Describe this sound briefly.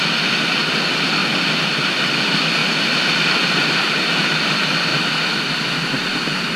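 Steady rush of churning whitewater rapids in a concrete whitewater channel.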